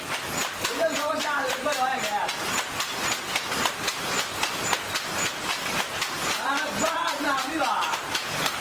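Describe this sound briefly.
Wooden fly-shuttle hand looms at work: a dense, steady clacking of shuttles and beaters, with voices now and then.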